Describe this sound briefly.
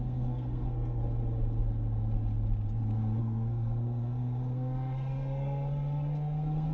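Acura RSX Type-S's K20 four-cylinder engine heard from inside the cabin under track driving.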